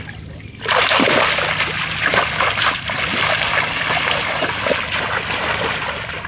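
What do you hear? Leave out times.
Water splashing and sloshing as a person wades through shallow muddy water and gropes in it by hand, with many short irregular splashes.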